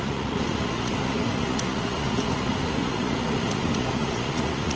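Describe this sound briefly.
A steady mechanical drone with a low hum. Over it come a few faint ticks from a metal pick scraping sludge out of the water jacket of a Honda Shadow VT750C V-twin's cylinder.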